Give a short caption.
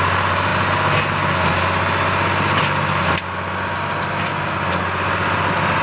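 A John Deere 8410 tractor's six-cylinder diesel runs steadily under load, pulling a New Holland BB9080 big square baler that is working through corn stalks, with the baler's machinery clattering along with the engine.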